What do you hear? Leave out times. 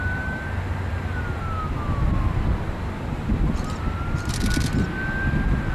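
An emergency-vehicle siren wailing in slow cycles, each rising quickly, climbing a little more.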